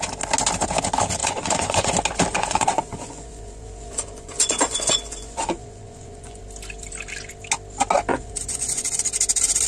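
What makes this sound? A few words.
hand mixer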